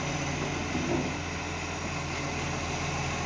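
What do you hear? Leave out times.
Iveco ACCO side-loader garbage truck's diesel engine running and revving in steps while its Superior Pak hydraulic arm works, with short hisses of the air brakes and a few sharp knocks.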